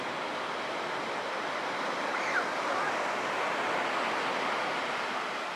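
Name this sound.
ocean waves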